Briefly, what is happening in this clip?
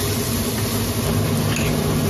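Home cooking sounds: scattered light clicks and taps of utensils and food over a steady low hum, with some sizzling.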